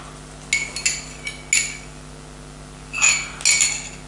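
A metal spoon clinking and scraping against a small glass bowl as beaten egg is emptied out of it: a few separate short clinks with brief ringing.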